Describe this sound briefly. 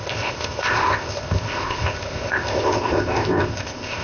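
Thick chicken karahi masala being stirred and fried down with a spatula in a non-stick karahi: wet squelching and scraping, with a few sharp clicks of the spatula against the pan.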